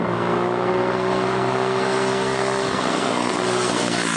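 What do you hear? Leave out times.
Go-kart's Tillotson 212 single-cylinder four-stroke engine revving as the kart drives off and back, its pitch repeatedly sweeping up and falling away.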